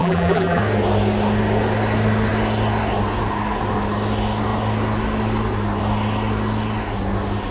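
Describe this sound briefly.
An engine running steadily, a low drone with small shifts in pitch that slowly grows fainter.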